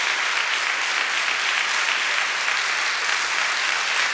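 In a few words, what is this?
applause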